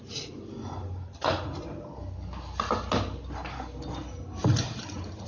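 Wooden rolling pin rolling out paratha dough on a steel plate, with a handful of sharp knocks as it strikes the plate, the loudest about a second in.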